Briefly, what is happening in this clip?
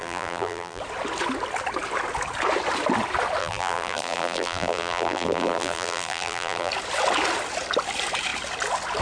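Shallow stream water sloshing and splashing around wading legs and bamboo cone fish traps being pushed into it. The splashes are irregular.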